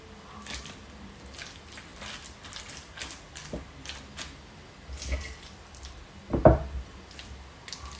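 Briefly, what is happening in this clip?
Silicone spatula scooping chicken salad from a glass mixing bowl onto lettuce in a glass bowl.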